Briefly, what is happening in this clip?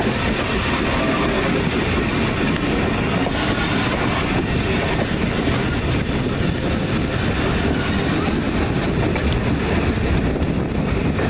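Steady running noise of a steam-hauled passenger train heard from an open carriage window: wheels on the rails and carriage rumble.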